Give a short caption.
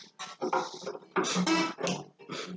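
A man and a woman laughing softly in short, broken bursts of giggling.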